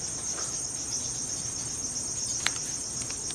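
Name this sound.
insects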